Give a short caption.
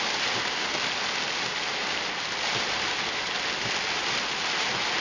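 Heavy wind-driven rain coming straight at the microphone: a steady, dense hiss of rainfall.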